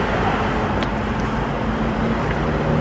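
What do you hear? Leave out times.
Steady outdoor road ambience: traffic noise.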